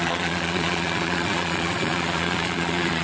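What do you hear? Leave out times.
Band sawmill running steadily: the drone of its power unit with the band saw blade cutting through a hardwood cant.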